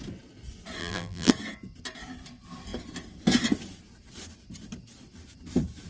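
Irregular scraping, rubbing and knocking as wires and a hand tool are worked in against a travel trailer's plastic underbelly membrane, with sharper knocks about a second in, near the middle and near the end.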